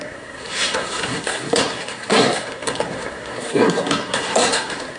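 Handling noise on a tabletop: a clear plastic clamshell package and small plastic bottles being picked up and set down. It comes as a series of sharp clicks, knocks and rustles, the loudest a little after two seconds in.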